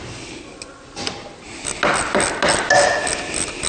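Hand-assembly noise on a small generator engine: light rubbing and handling, then four sharp clicks and knocks of parts and tools in quick succession about two seconds in. The last knock rings briefly, like metal.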